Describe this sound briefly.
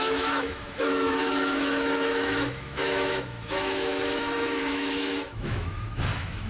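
A steam locomotive's chime whistle sounds in four blasts.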